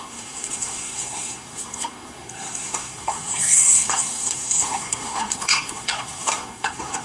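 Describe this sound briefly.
Steel socket and wrench working the hex of a pump's cartridge shaft seal loose: scattered metallic clicks and clinks, in clusters.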